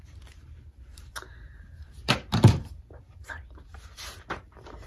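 A hardcover picture book being picked up and opened: a few knocks and rustles, with a heavier thump about two and a half seconds in.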